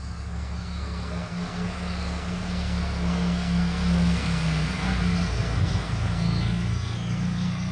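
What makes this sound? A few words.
vehicle engine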